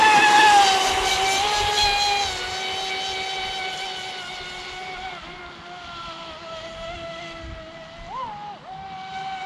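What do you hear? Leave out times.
Pro Boat Impulse 32 RC boat's brushless electric motor whining steadily at speed.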